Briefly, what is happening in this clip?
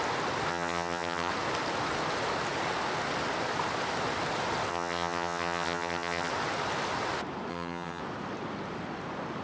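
Steady rush of a small river running over stones and through rapids, its sound changing abruptly a few times.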